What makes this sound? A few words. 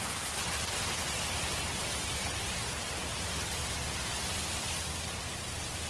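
wind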